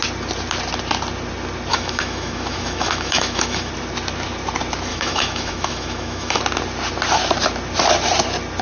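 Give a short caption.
Cardboard packaging being handled and opened by hand: an irregular run of sharp clicks and taps from the box and its flaps.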